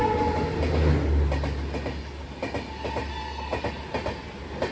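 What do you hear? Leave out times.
A passenger train hauled by an electric locomotive passing close alongside, heard from the doorway of another moving train: rapid, continuous clickety-clack of wheels over rail joints with rushing air.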